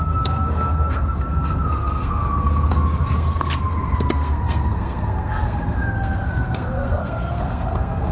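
A siren wailing, its pitch sliding slowly down and then starting back up near the end. Sharp pops of tennis balls being struck come through it, the loudest a racket hit about four seconds in.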